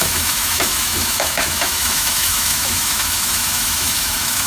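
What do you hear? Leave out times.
Beef chuck roast sizzling steadily as it browns in hot oil in a stainless steel pot, with scattered sharp clicks and taps over the sizzle.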